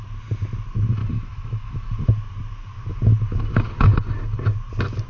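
An off-road vehicle's engine running with a steady low drone as it drives over rough ground. Irregular knocks and clunks from the body and suspension come through, bunched about three and a half seconds in, and there is one sharp click near the end.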